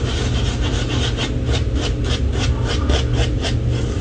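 Badger-hair shaving brush working lather over the face, faint soft brushing strokes at about three a second.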